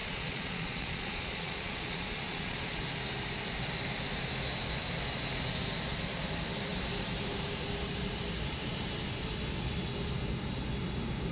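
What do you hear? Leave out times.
Emirates Airbus A380 taxiing: its four jet engines run at low taxi power with a steady whine and rumble.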